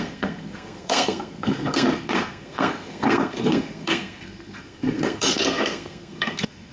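Plastic bottle bottom crunching and crackling as a hot soldering iron tip is pushed through it, punching drainage holes one after another: roughly a dozen short, irregularly spaced crunches, with a quieter stretch near the end.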